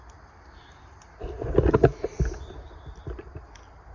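Low rumbling thumps on the microphone for about a second, starting about one and a half seconds in: handling noise as the camera is moved. A few faint ticks follow.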